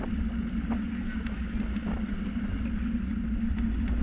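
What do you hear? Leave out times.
Water rushing and churning along the hull of a Hanse 355 sailing yacht moving fast under sail, over a steady low rumble, with scattered short sharp clicks.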